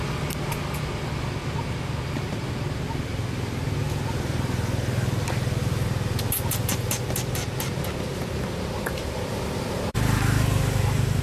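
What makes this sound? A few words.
vehicle engine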